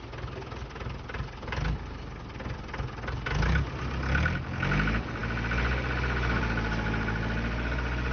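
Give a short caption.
Diesel tractor engine running close by, working hard while towing a tractor stuck in mud, with a fast, even chugging beat.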